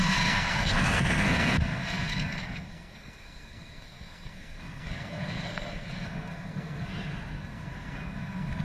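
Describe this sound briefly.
Wind rushing over a helmet-mounted camera's microphone during a rope jump.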